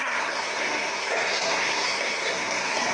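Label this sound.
car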